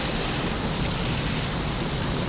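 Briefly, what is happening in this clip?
Steady rush of turbulent river water flowing out below a dam.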